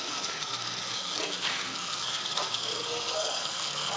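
Small DC motor of a model solar airboat spinning its plastic propeller fan, running steadily.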